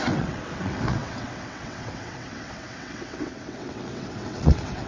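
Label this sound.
motorcycle engine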